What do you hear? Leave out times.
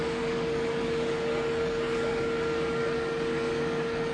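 Steel sheet equalizing (roller-levelling) machine running: a steady industrial hum with a strong, unchanging tone over an even mechanical noise.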